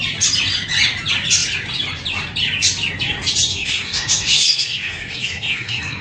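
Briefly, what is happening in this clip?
Aviary cockatiels chirping and squawking, many short calls overlapping without a break.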